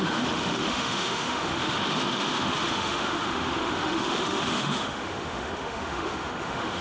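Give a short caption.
Steady rush of water in a sea lion pool, swelling and easing.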